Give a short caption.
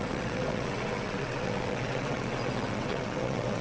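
Compact tractor's diesel engine running steadily up close.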